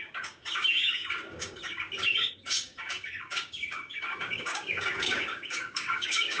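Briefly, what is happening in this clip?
A group of pet budgerigars chattering and warbling without pause, with many sharp chirps and squawks mixed in.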